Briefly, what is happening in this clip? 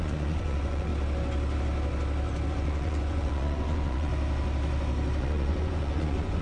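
UTB 445 tractor's four-cylinder diesel engine running steadily, heard from inside the cab.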